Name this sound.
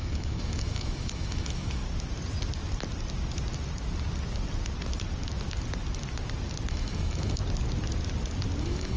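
campfire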